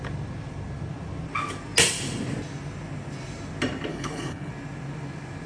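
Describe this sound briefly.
Gas stove burner lit and burning with a steady low rumble. Sharp clicks and knocks of handling come through it.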